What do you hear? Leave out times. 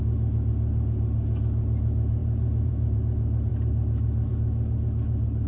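Lamborghini sports car engine running steadily at low revs, heard from inside the cabin as an even, low rumble with no revving.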